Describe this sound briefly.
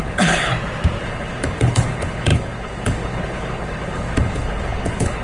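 Computer keyboard and mouse clicks as folders are opened and a command is typed: scattered single key and button clicks.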